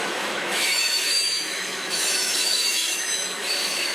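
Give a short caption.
Freight cars of a mixed freight train rolling past close by. Steel wheels on the rails make a steady rushing noise, with high-pitched wheel squeal running over it.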